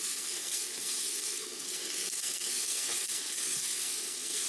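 Thin pancake sizzling in a non-stick frying pan while it is rolled up with wooden spatulas. A steady frying hiss runs throughout, with a few light taps of the spatulas against the pan.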